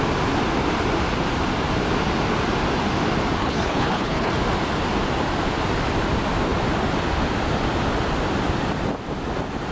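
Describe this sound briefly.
Large waterfall plunging over a granite ledge, heard from its brink.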